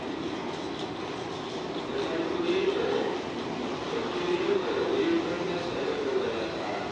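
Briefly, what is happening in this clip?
Electric trains at a station platform: a steady rumble and hiss from a train standing alongside while another approaches.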